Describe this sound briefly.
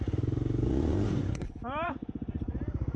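KTM enduro dirt bike engine working under load on a steep rocky climb, its revs rising and falling in bursts with the throttle.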